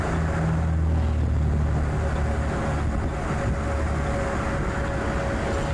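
Car driving slowly, heard from inside: a steady low engine and road rumble.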